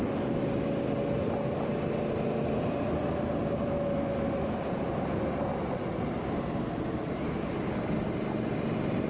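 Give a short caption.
Honda Africa Twin CRF1000's parallel-twin engine accelerating.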